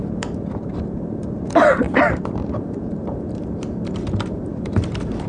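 Computer keyboard typing, scattered light key clicks over a steady low room hum, with the clicks coming more often in the second half. About one and a half seconds in, a person makes two short, loud throat sounds.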